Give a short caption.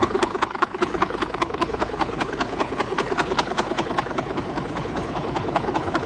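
AW139 twin-turbine helicopter, its main rotor blades just damaged by striking trees, coming down to land: a rapid, steady beat from the blades over the turbine whine.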